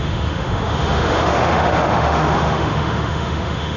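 Outdoor ambience with faint steady insect chirring, as a vehicle passes: its rushing noise swells about a second in and fades away over the next two seconds.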